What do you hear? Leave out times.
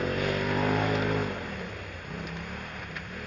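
Kawasaki Mojave ATV engine revving up and down as the quad is ridden over a dirt track.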